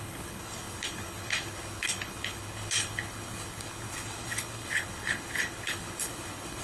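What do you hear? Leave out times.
Small screwdriver taking the screws out of a laptop hard drive's metal caddy: scattered light metallic clicks and ticks, irregular, with a few sharper clicks.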